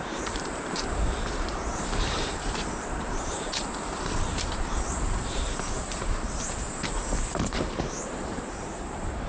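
Steady high-pitched insect drone with short rising chirps about once a second, over footsteps on a stony trail. One sharp knock about seven and a half seconds in is the loudest sound.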